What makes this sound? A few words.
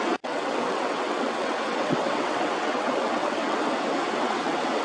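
ship wash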